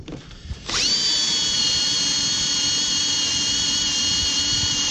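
Cordless drill boring into metal at a ride-on mower's front wheel spindle, starting about a second in and running at a steady high-pitched whine.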